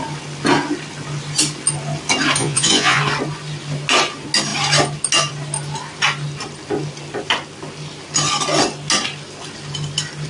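Metal spatula stirring chicken pieces in a pan of curry, with irregular scrapes and clinks against the pan. A steady low hum runs underneath.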